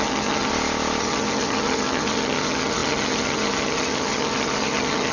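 Pneumatic spray gun hissing steadily as it sprays contact adhesive onto a foam sound-deadener pad, over a steady motor hum.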